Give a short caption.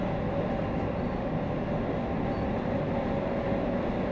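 Running sound of Tobu train 9152, a set with GTO-thyristor VVVF drive, heard from inside the car underground: a steady rumble of wheels on rail with faint wavering pitched tones above it.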